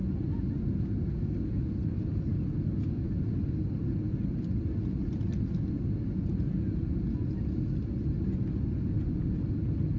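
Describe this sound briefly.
Steady low rumble inside the cabin of an Airbus A330-300 airliner taxiing on the ground after landing, engines and rolling wheels heard through the fuselage at an even level.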